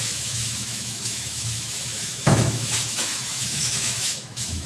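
Blackboard duster rubbing across a chalkboard, wiping off chalk writing, with a sudden louder stroke about two and a half seconds in.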